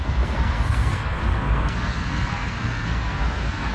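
Steady outdoor background noise with an uneven low rumble and a hiss, typical of wind buffeting the microphone.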